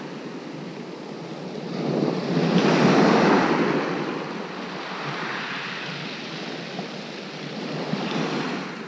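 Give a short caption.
Small waves breaking on a pebble beach.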